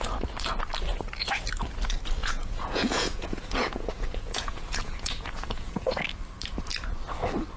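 Close-miked chewing of a soft, cream-filled, cocoa-dusted mochi: a string of short, irregular wet mouth clicks.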